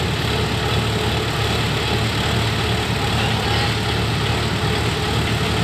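Kubota DC-105X combine harvester's diesel engine running steadily while the machine stands still.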